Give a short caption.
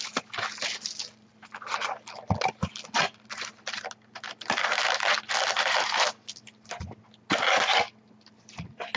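Trading card packs being torn open by hand, the foil wrappers crinkling and the cards rustling, in irregular bursts of rustling and tearing with short pauses between them.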